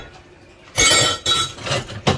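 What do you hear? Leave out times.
A metal spoon and dishes clinking and knocking against each other and the rim of a cooking pot as a seasoning mix is added: a run of separate knocks and clinks.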